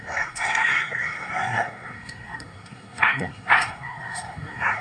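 A rooster crowing once, a call of about a second and a half, followed by a few short sharp sounds in the last two seconds.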